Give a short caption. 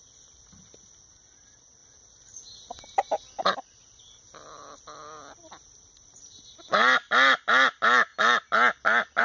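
A flock of white domestic ducks and chickens calling: a few scattered calls.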